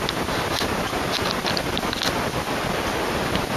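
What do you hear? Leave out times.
A few sharp, separate clicks and ticks from hands working over a plate.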